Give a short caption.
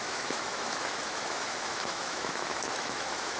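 Steady rain falling, with scattered single drops tapping sharply close by.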